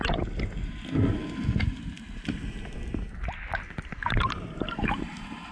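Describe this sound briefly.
Underwater sound through a camera housing.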